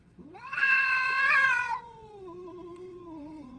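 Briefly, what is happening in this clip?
Domestic cat caterwauling: three long, drawn-out yowls, the first and last loud.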